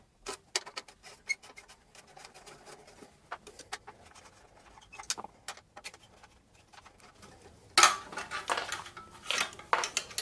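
Light metallic clicks and taps of an Allen key turning the bolts of a motorcycle exhaust heat shield. About seven and a half seconds in comes louder scraping and rattling as the steel heat shield is worked off the exhaust pipe.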